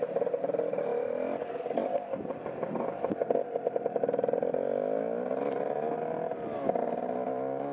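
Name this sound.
scooter engine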